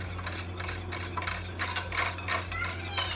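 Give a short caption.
Metal spoon stirring a liquid in a small stainless steel bowl, clinking and scraping against the sides.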